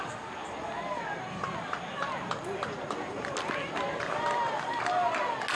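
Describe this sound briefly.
Baseball bat striking pitched balls in batting practice.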